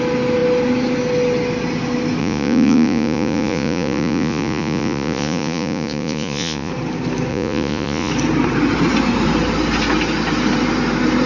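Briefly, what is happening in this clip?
SANY 225 excavator's diesel engine running steadily.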